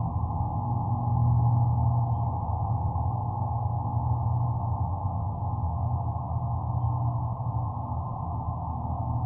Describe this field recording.
Recording from contact mics attached to the chain link fence on the bridge over Klondike Park Lake. The center of the bridge floats on the lake and its ends are suspended from the shore. The drone from the Labadie Energy Center power plant, 1.3 miles away from the park, is a constant presence. Sound of a plane starts at 1:20.